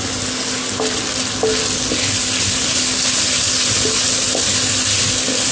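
Onions and carrots with freshly added turmeric and chilli sizzling in oil in a kadai on an induction cooktop, stirred with a wooden spatula that taps the pan a few times. The sizzle grows a little louder about halfway through as the spices roast.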